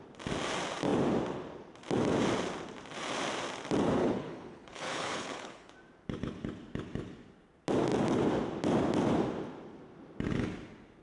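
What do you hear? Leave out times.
A 25-shot 1.2-inch consumer fireworks cake firing.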